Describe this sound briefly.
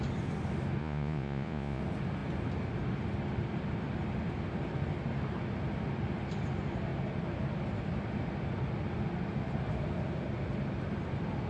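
Steady low rumble of a car's tyres and engine, heard from inside the cabin while driving through a road tunnel.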